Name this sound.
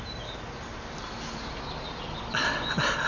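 laughter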